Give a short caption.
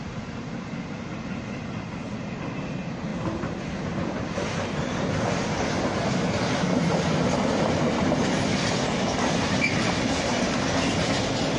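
Container freight train rolling past, its wagon wheels clattering steadily over the rails.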